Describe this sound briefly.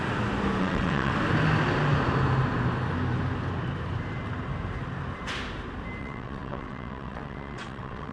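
City street traffic: engines and tyres of cars and buses passing steadily on a multi-lane road.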